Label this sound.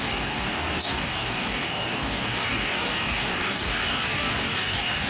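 ambience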